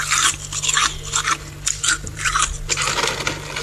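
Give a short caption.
A spoon scraping thick, packed freezer frost in repeated rasping strokes.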